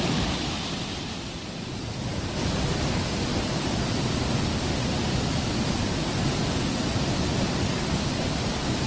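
Twin waterfall plunging into its pool: a steady rushing of falling water, a little louder from about two and a half seconds in.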